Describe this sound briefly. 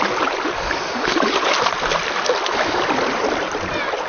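Shallow river water running and rippling over weed beds and stones.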